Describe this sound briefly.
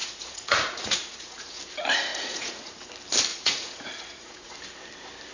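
A caribou carcass being butchered and skinned by hand: irregular scrapes, rustles and sharp knocks.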